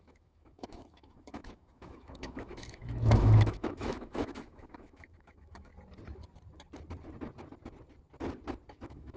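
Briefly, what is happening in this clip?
Steel bolts clinking in a hand and being screwed into a Honda CG125's aluminium clutch cover with a T-handle wrench: scattered small metal clicks and clinks.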